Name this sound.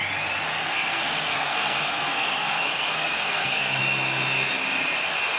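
circular saw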